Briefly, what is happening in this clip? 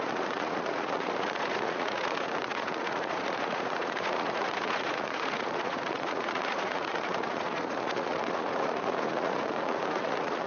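1940 WACO UPF-7 biplane's seven-cylinder Continental radial engine and propeller running steadily as the plane taxis, heard from the open cockpit as a loud, even engine noise.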